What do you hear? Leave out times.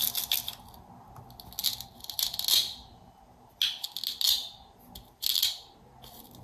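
Toy plastic fruit pieces held together with Velcro being pulled apart and cut with a plastic toy knife: short Velcro rips mixed with plastic clicks and taps on a plastic cutting board, coming in scattered bursts.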